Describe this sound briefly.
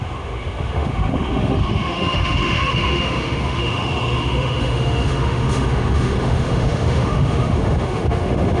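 A DB Class 442 Talent 2 electric multiple unit running slowly past at close range: a steady low rumble of wheels and running gear.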